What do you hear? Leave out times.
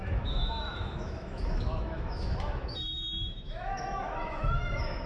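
Busy gymnasium din in a large, echoing hall: many voices chattering and calling out, with scattered thuds of volleyballs being hit and bouncing on the hardwood floor.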